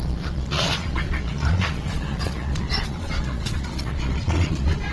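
Dogs panting, with a few short breathy huffs.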